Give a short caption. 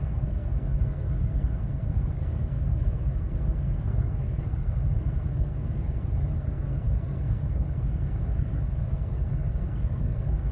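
Container ship under way, its engines making a steady low rumble with a faint steady hum above it.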